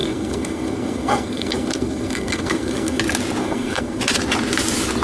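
Plastic cover film on a diamond painting canvas crackling and rustling in scattered small ticks as hands press and smooth it, over a steady background hum.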